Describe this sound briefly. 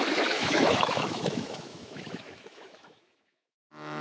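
Wind and sea surf.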